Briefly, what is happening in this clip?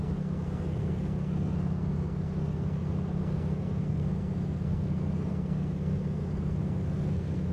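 Engine and propeller drone of a high-wing light aircraft in cruise, heard from inside the cabin: a loud, steady low drone that does not change in pitch.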